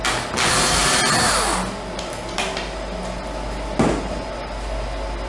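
Cordless drill with a 3 mm bit running as it bores a small pilot hole, stopping just after the start, then a second short run that winds down about one and a half seconds in. A sharp knock comes about four seconds in.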